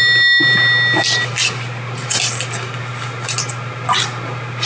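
A bell-like chime fades out over the first second and a half, then a few faint flicks and taps of trading cards being handled and laid on a stack on a wooden table.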